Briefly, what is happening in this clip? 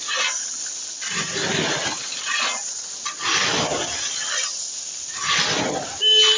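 Gravel being shovelled off a truck by hand.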